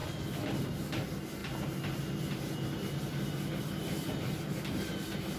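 Whiteboard duster rubbing marker working off the board in repeated wiping strokes, over a steady low hum.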